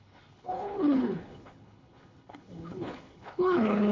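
Dromedary camel calling: three deep moaning calls, each falling in pitch. A short, fainter one comes in the middle, and the loudest begins near the end.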